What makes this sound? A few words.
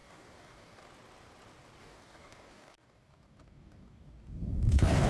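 thunderstorm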